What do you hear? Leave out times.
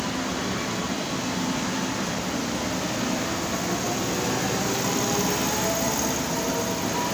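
Tokyu 8500 series electric commuter train rolling past, its motors whining in several tones that slowly rise in pitch as it gathers speed, over a steady rumble of wheels on the track.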